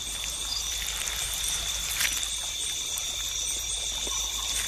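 Steady night insect chorus, crickets trilling in a constant high band, over soft wet trickling, with a faint click about two seconds in.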